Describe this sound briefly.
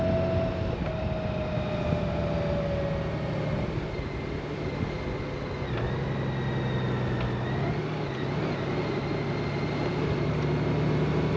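Honda Gold Wing's flat-six engine running at cruising speed under the rider, with road and wind noise and a higher whine that rises and falls with speed.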